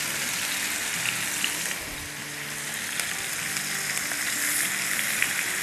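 Steady sizzle of yogurt-marinated chicken tikka pieces frying in hot oil in a pan over a medium-high gas flame, with a few light clicks as more pieces are laid in.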